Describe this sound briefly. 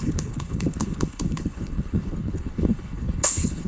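Rock Island Armory 1911 .45 pistol being function-checked after cleaning.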